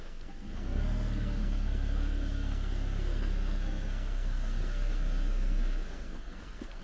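A motor vehicle's engine running low as it passes close by on the street. It swells about half a second in and falls away about five and a half seconds in.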